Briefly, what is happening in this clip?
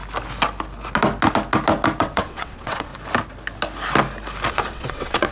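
Cardboard candy box being torn and pried open by hand, close up.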